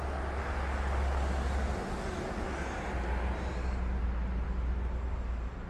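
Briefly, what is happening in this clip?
Street traffic.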